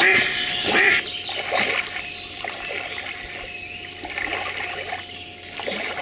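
Pied Semenov decoy hen duck quacking loudly twice, about half a second and half a second in.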